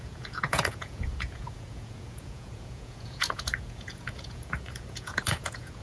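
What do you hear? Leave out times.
A domestic cat crunching dry kibble from a dish: faint, irregular crunches in small clusters.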